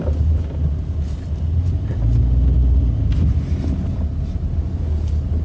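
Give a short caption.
Car cabin noise from a moving car.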